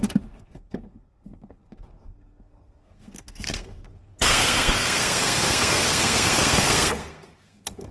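Quarter-inch pneumatic air ratchet run for about three seconds: a loud, steady hiss of exhaust air that starts and stops abruptly, working a bit into the plastic dash. Before it come light clicks and handling noises as the tool is positioned.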